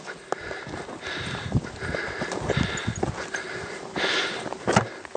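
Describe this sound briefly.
Footsteps on loose rock and dry grass, a person walking steadily uphill over stony ground.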